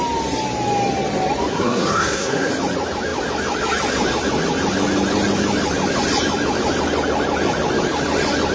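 Police car siren from inside the pursuing car: a slow falling wail, then a quick rise about two seconds in that switches into a rapid warbling yelp. Underneath are engine and rain noise, with windshield wiper swishes about every two seconds.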